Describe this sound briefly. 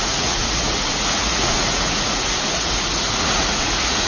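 Steady rushing roar of a tall waterfall crashing onto rocks.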